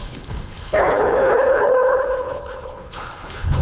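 A dog gives one long, drawn-out bark that starts suddenly about a second in, holds a steady pitch and then fades away.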